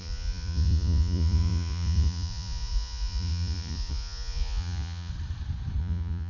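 Blade 200 SRX electric RC helicopter's motor and rotor whine while it hovers, then dipping in pitch and fading out a little under five seconds in as it sets down and spools down. Gusty wind buffets the microphone throughout.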